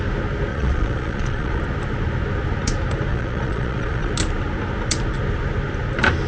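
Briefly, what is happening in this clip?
A few sharp plastic clicks and taps as the parts of a 12 V cigarette-lighter plug are handled and fitted together by hand.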